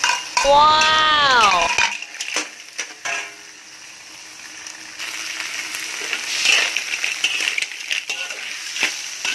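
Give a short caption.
Lala clams sizzling as they are stir-fried in a steel wok.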